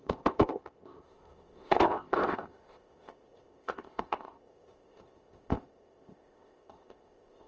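Wooden colour pencils clicking and clattering against each other and the cardboard cylinder holder as they are handled in the tube: a few quick clicks, a louder rattle about one and a half seconds in, then scattered clicks.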